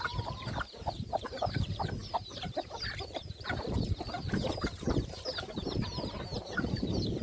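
A flock of farmyard chickens clucking and calling all at once, with many short, high, falling peeps over the top. It is the noise of hungry poultry that won't be quiet until they are fed.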